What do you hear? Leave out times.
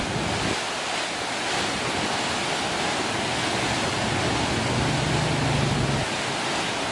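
Swollen river in flood pouring over a concrete weir with nearly all its gates open, and churning white water below it: a steady, loud rush.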